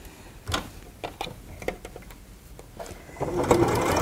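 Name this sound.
sewing machine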